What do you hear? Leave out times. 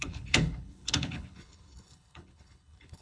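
Steel chisel blade scraping, clicking and knocking against the brass slot of a Moen 1423 balancing spool as it is worked loose in a Moentrol shower valve, in irregular strokes.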